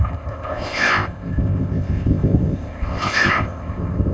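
Light aircraft's electric starter cranking the engine slowly, the propeller turning over haltingly with rasping surges about a second in and again about three and a half seconds in, without catching. The starter is labouring on a small battery that isn't designed for the job.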